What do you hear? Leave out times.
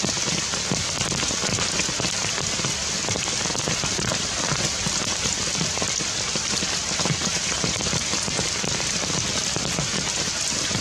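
Heavy rain falling steadily on forest foliage, a dense patter of countless small drop impacts.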